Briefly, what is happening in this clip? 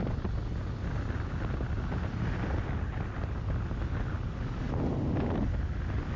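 Motorcycle riding at road speed: loud, steady wind rush on the microphone over the engine and tyre noise.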